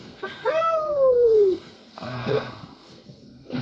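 A single drawn-out meow, rising sharply and then sliding down in pitch for about a second, followed by a short, lower voice sound.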